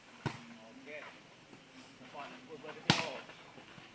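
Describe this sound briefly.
A volleyball being struck again and again in a rally.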